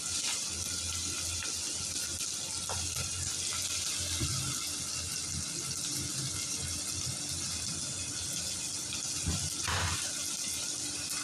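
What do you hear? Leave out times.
A metal utensil clatters and scrapes against an aluminium pot while capsicum and potato curry is stirred.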